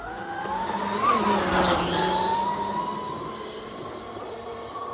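Electric motorcycle's motor and chain drive whining as it accelerates past along a dirt track, the whine rising in pitch, loudest about one and a half seconds in with a rush of tyres on gravel, then holding steady and fading as it rides away.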